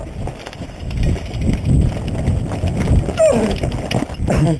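Running footsteps on a gravel path, each stride a heavy thump. Two short vocal sounds with falling pitch come near the end.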